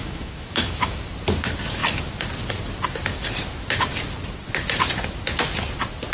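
Plastic spoon stirring a foamy glue-and-soap slime mixture in a plastic cup: faint, irregular clicks and taps of the spoon against the cup.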